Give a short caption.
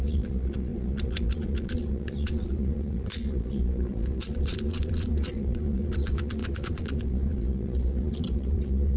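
Small metal clicks of a four-digit combination padlock's number wheels being turned and probed with a thin pick.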